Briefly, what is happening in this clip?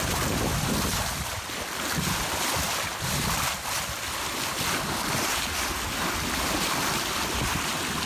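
Water rushing and splashing along the hull of a Catalina 30 sailboat under sail, as the bow wave breaks beside it, with wind buffeting the microphone.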